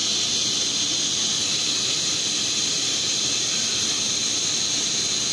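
Hot-air plastic welding gun blowing a steady hiss through its speed-welding nozzle while a polypropylene welding rod is fed into a seam.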